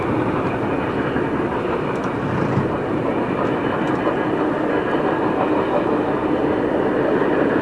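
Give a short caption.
Steam locomotive 3642, a NSW 36 class, running with its train of carriages: a steady, even train noise of engine and wheels.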